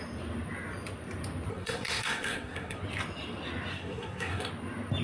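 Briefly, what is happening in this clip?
Raw crab being broken apart by hand.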